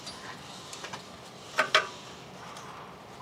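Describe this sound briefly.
Scattered sharp clicks and light plastic rattles as oxygen-sensor wires are worked loose from the small plastic retaining clips along the side of a car's transmission.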